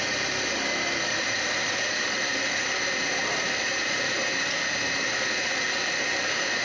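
Grizzly G0704 milling machine, CNC-converted, running a quarter-inch four-flute solid carbide end mill through aluminum plate: a steady whine with the even rasping noise of the cut.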